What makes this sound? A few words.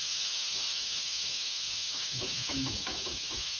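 frying steak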